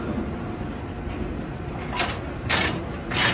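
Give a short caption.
Steel container lashing gear, a lashing rod and turnbuckle, clanking and rattling several times as it is fitted by hand, over a steady low rumble.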